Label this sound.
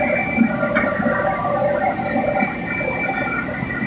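forging press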